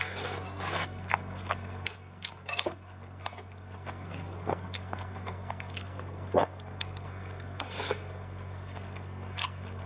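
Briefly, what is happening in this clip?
Close-miked eating: a man chewing mouthfuls of rice and vegetables, with wet mouth noises. A metal spoon and fork clink and scrape on a ceramic plate, scattered sharp clicks throughout. A steady low hum runs underneath.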